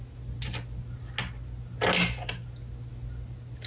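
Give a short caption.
LEGO plastic parts clicking and knocking as pieces of a mech are handled and snapped together: a few scattered faint clicks.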